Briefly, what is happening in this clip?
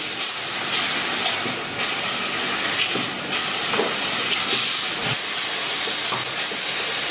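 CNC fibre laser pipe cutting machine at work on stainless steel pipe: a steady hiss, typical of the cutting head's assist gas, with a few scattered clicks and knocks from the machine's moving parts.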